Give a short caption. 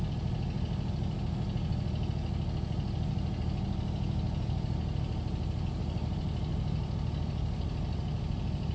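Steady drone of a truck engine and road noise heard inside the cab while cruising on the highway.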